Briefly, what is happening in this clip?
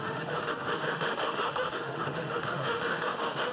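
Harbor Freight electric cement mixer, converted to a carrot washer, running steadily: a constant motor-and-gear hum under a dense clatter of water and carrots tumbling against the rubber plucker fingers in the turning drum.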